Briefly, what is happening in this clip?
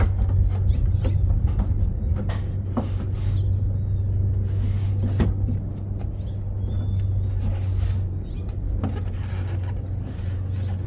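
A plastic radiator shroud cover being handled and pressed into place over the grille: scattered plastic clicks and knocks over a steady low hum.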